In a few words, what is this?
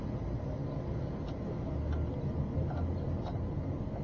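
hand tools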